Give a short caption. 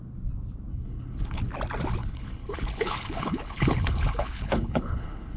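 A hooked rainbow trout splashing and thrashing at the water's surface beside the boat as it is brought into a landing net.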